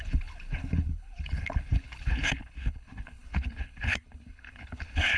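Choppy sea water sloshing and splashing around a camera held at the surface, in irregular low thumps and sharp splashes.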